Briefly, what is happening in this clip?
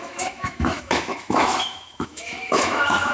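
Tennis rally on an indoor hard court.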